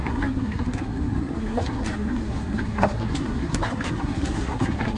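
Small boat's outboard motor running steadily at trolling speed, with wind and water around the hull and a few light clicks.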